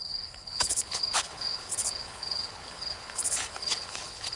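Insects chirping: a steady, pulsing high-pitched trill, with several bursts of higher buzzing calls and a few sharp clicks.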